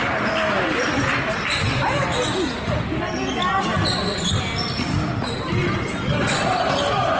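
Indoor basketball game: a ball bouncing on a hardwood court and a few short sneaker squeaks, over spectators' chatter.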